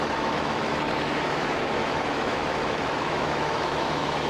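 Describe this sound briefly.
Steady drone of a light aircraft's piston engine and propeller heard inside the cabin, with constant hum tones under a wash of noise.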